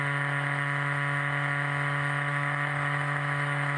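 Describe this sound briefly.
RC model plane's motor and propeller, heard from a camera on board, running as a steady, loud whine.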